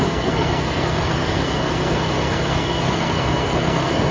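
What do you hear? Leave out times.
Ford farm tractor's engine running steadily while it travels along a paved road, with a heavy rush of noise over the engine note.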